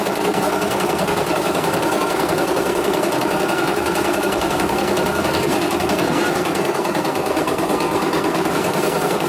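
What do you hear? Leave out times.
CNY E900 computerised embroidery machine stitching the next thread colour.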